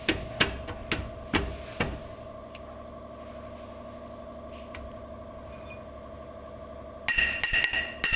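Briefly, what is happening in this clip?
Steel rear brake drum of an Isuzu Highlander being struck with a hammer: a few sharp knocks.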